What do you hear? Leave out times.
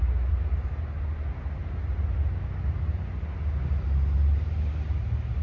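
Steady low outdoor rumble.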